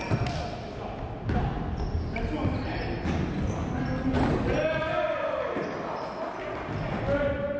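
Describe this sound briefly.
Basketball bouncing on a gym's hardwood floor during live play, with players' voices calling out, all echoing in a large hall.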